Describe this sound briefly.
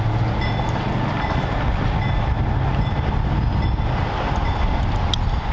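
ALCO S2 switcher locomotive's turbocharged six-cylinder diesel running as it approaches with its train.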